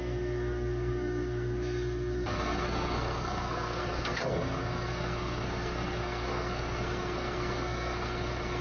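Deutz-Fahr tractor's diesel engine running steadily, with a rougher noise joining in about two seconds in. A single short, loud sound stands out about four seconds in.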